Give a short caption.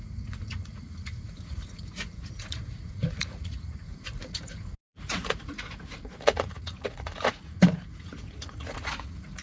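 Dog eating from a plastic bowl: irregular chewing clicks and crunches over a low hum.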